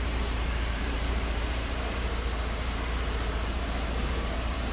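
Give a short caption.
Pressure washer running steadily: a constant engine drone under the hiss of a high-pressure water jet spraying a fabric awning.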